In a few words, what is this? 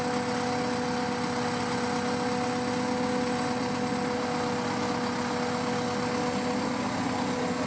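crane engine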